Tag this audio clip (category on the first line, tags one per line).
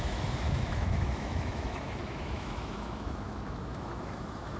Sound effects > Vehicles
auto
traffic
field-recording
car
city
street